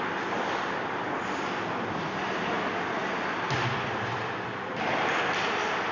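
Echoing ice-rink game noise: a steady hiss of skates on ice and general arena din, with a single thud a little under four seconds in.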